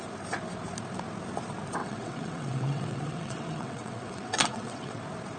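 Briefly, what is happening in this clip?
Kitchen knife slicing cucumber into strips on a plastic cutting board.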